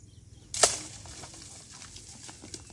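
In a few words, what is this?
impact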